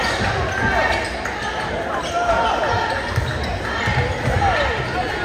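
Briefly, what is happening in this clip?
A basketball dribbled on a hardwood gym floor during live play, under steady crowd chatter echoing in a large gym.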